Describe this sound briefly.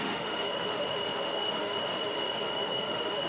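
F-22 Raptor's twin Pratt & Whitney F119 turbofans running on the ground: a steady jet rush with a high whine on top. The tone shifts abruptly several times, the whine moving up or down in pitch from one stretch to the next.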